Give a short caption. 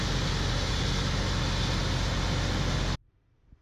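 Farm machinery engine running steadily.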